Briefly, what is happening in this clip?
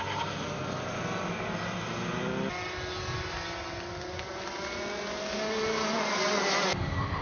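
Racing kart two-stroke engines at high revs as karts lap the track, the pitch rising and falling with the throttle through the corners. The sound jumps abruptly a few times from one kart to another.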